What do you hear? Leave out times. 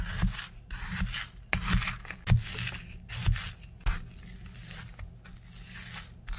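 Metal fork scraping and raking through frozen strawberry lemon sorbet in a plastic tub, breaking up the icy mass in a quick run of crunchy scrapes.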